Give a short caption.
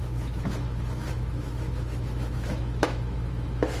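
Chalk scratching and tapping on a chalkboard as words are written, in short strokes with sharper taps here and there, over a steady low hum.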